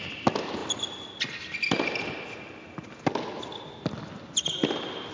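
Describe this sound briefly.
A long tennis rally on a hard court.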